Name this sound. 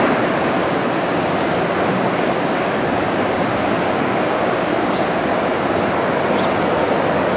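ship wake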